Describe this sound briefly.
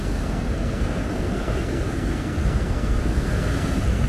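Surf breaking and washing on the shore under strong wind, with wind buffeting the microphone.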